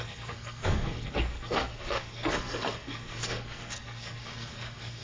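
A small dog and a raccoon play-fighting: a quick run of short, sharp yips and snaps, about ten over two and a half seconds, the first with a thump about a second in.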